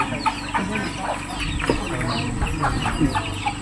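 Chickens clucking and calling, many short falling calls overlapping several times a second.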